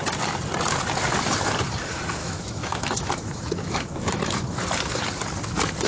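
Charcoal briquettes poured from a paper bag into a charcoal chimney: a dense run of clattering knocks, with a few louder ones about five and a half seconds in.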